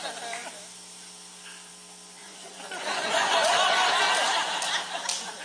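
Congregation laughing for a couple of seconds, starting about three seconds in, over a steady electrical hum.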